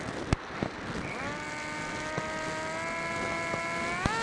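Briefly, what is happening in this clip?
RC flying wing's motor and propeller, picked up by its onboard camera, whining at a pitch that rises and falls as the throttle is opened and cut back again and again, with steady wind rush over the microphone.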